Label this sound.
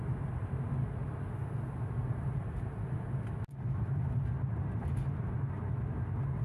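car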